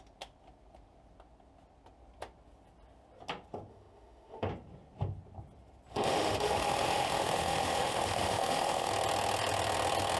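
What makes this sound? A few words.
power tool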